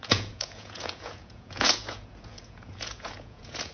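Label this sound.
slime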